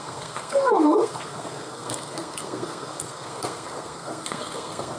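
A house cat meows once, a short call that dips and then rises in pitch, about a second in. Faint clicks of cutlery on plates follow.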